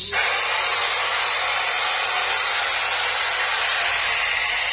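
Filtered test noise played through a large outdoor sound system during a sound check: a steady hiss in the treble that, about a third of a second in, suddenly widens downward to take in the midrange too, as the system is tested band by band.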